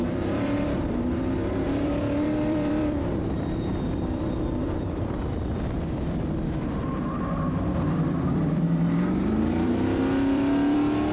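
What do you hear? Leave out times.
Stadium Super Truck's V8 engine heard from inside the cab at racing speed, its revs climbing and dropping through gear changes and braking.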